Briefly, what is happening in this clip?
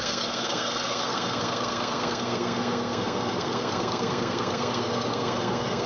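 Drill press motor running steadily with a hollow-chisel mortising attachment, its auger and square chisel boring and chopping into a wooden workpiece. There is a steady hum and a constant level.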